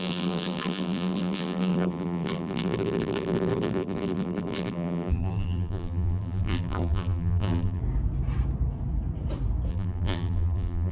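Parchment paper crinkling as it is pressed and folded into a loaf pan. After a cut about halfway through come scattered light knocks and scrapes of kitchen utensils against a steel mixing bowl.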